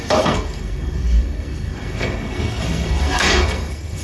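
Rubber squeegee drawn over wet window glass in quiet strokes, clearing off the slip solution, then a short sharp knock about three and a half seconds in.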